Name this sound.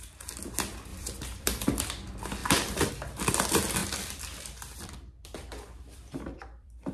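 plastic wrap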